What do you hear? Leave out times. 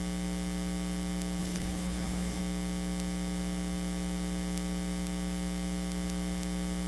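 Steady electrical mains hum with a faint hiss, unchanging throughout.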